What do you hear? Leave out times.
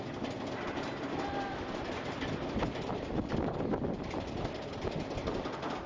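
Roller coaster train being hauled up a chain lift hill: a steady mechanical rattle with rapid clacking.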